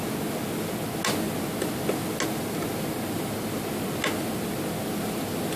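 Lockpick and tension wrench working the pins of a Lotus lock: three sharp metallic clicks a second or two apart, with a couple of fainter ticks between the first two.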